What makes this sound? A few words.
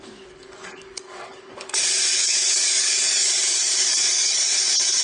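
compressed air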